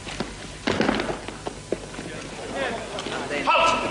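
Footsteps of a group of men shuffling and moving off, with a sharp knock about a second in and scattered small clicks. Faint low voices run underneath, and there is a short loud call near the end.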